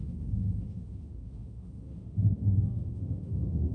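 Thunder rumbling, deep and rolling, swelling to a louder peak about two and a half seconds in.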